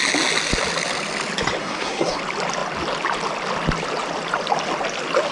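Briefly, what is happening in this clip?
River water running and lapping along a muddy riverbank in a steady rush.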